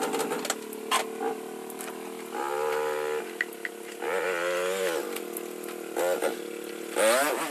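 Small ATV engine running as the quad drives past, revving up and down several times, with the loudest rev near the end.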